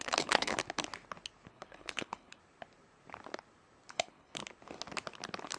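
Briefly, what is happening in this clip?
Thin clear plastic bag crinkling and crackling in irregular bursts as fingers squeeze and work at it, with brief pauses between handlings.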